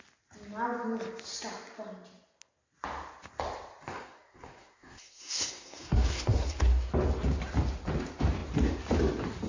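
Footsteps hurrying across a hard tiled floor. About five and a half seconds in come loud rumbling and irregular knocks from the phone's microphone being jostled at close range.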